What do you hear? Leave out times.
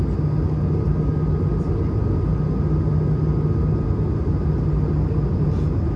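Steady cabin noise of an Airbus A220-300 on approach with flaps extended: airflow and its Pratt & Whitney PW1500G geared turbofan engines making a deep, even rumble, with a faint steady whine above it.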